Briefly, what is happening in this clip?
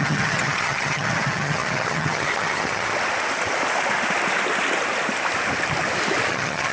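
Small shallow-water waves lapping and washing over a low-tide beach, a steady rush of water.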